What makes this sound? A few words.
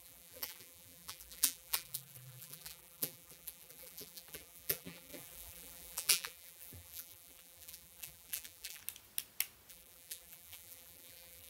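Lego bricks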